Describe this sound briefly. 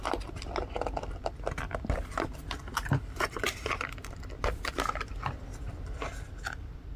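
Hands opening a Mini Brands plastic capsule ball: a fingernail picking and tearing at the sealing sticker, the plastic shell clicking, and paper wrapping rustling and crinkling. The sounds come in short scattered bursts.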